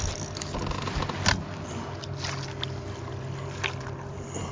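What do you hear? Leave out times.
Water splashing and sloshing against a kayak, with handling knocks and rumble, as a hooked bass is brought alongside and netted.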